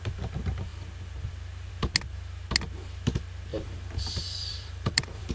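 Computer keyboard typing: irregular keystrokes with a few sharper clicks, over a steady low hum.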